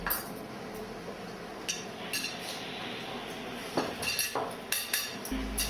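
Metal cutlery and serving utensils clinking and scraping on ceramic plates as food is dished up, in scattered short clinks.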